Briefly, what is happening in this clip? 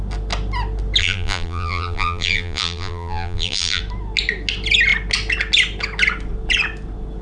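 Budgerigar chattering.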